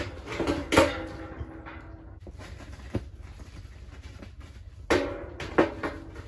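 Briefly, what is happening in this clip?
Metal stovepipe sections clanking and scraping as they are pushed together and fitted up through the tent's roof jack, the louder knocks leaving a short metallic ring.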